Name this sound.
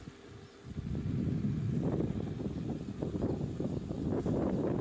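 wind noise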